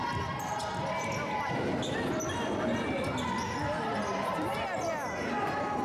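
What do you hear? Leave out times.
A basketball being dribbled on a hardwood gym floor during play, repeated bounces echoing in the large hall, with spectators talking throughout.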